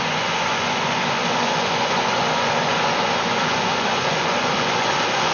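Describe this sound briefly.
Case IH 9240 combine running steadily while harvesting corn: its engine and threshing machinery make a loud, continuous mechanical noise.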